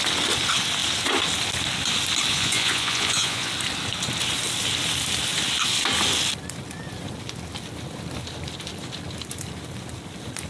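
Food sizzling and frying in a pan, a dense crackling hiss with scattered sharp clicks and one louder knock about six seconds in. The sizzle stops abruptly a little over halfway through, leaving only a faint low hiss.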